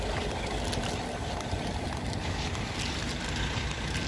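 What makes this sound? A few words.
car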